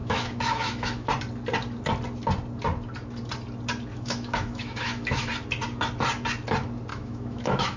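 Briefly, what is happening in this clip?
Hands mixing wet ground raw meat in a deep stainless steel stockpot, with knocks and clicks against the metal pot.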